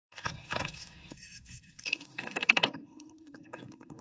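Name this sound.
plastic bag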